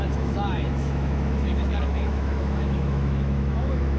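Steady low drone of a sportfishing boat's engines running under way at sea, with an even hum that does not change.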